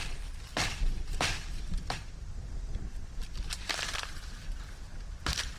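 Dry branches snapping by hand: about six sharp cracks at irregular intervals, over a steady low rumble.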